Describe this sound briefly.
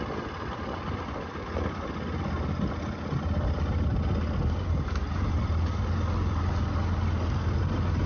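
Motor vehicle driving along a rough dirt road: continuous engine rumble and ride noise.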